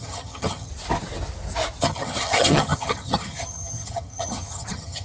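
Gloved hands handling plastic: a plastic bag and a plastic funnel rustling and crinkling, with light clicks and taps and one louder crackling crinkle about two and a half seconds in. Three short, faint high-pitched chirps come near the end.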